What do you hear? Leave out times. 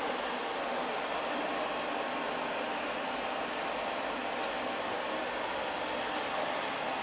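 ILIFE LL-306 (X500) robot vacuum cleaner running, a steady whir of its suction fan and brushes with a faint steady tone in it.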